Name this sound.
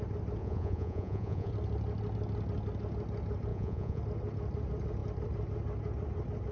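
boat engine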